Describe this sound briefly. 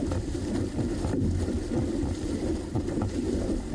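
Wind buffeting the microphone and water rushing along the hull of a six-person outrigger canoe under paddle, with faint splashes of paddle strokes now and then.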